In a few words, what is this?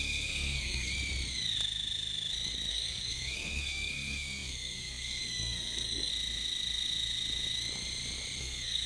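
model helicopter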